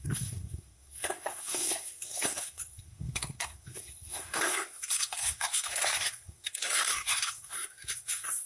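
Metal camping cookware clinking and clattering as a small frying pan is handled, mixed with rustling of a plastic bag being rummaged through. An irregular string of light clinks and rustles, with the loudest clatters about seven seconds in.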